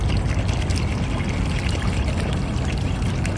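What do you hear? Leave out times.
Mute swans and their cygnets dabbling and sifting floating pellets from the water surface, a steady wet slurping and splashing.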